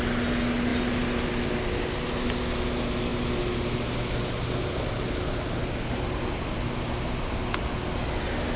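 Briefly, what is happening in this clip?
Loud, steady rush of water pouring through a spillway, with a low hum that comes and goes underneath.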